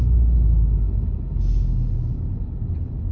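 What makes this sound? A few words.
jet airliner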